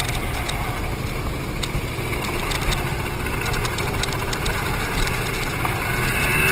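Motor scooter running under way, its engine mixed with a steady low rumble of wind on the microphone and scattered small rattling ticks; it grows a little louder near the end.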